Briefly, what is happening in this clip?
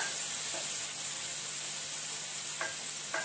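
Ground masala paste sizzling in a pan of butter-fried onion and tomato while a spoon stirs it, scraping and tapping the pan now and then.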